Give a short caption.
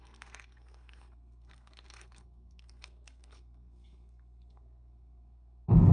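Paper sandwich wrappers crinkling faintly in scattered rustles as hands press and arrange wrapped sandwiches in a glass dish.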